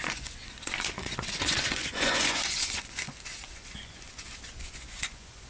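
Paper rustling and crinkling as a small booklet's pages are handled and turned, with a few sharp crackles in the first half, then fainter rustling.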